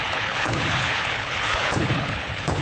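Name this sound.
fireworks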